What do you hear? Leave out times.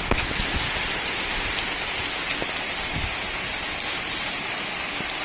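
Heavy rain falling steadily in a thunderstorm.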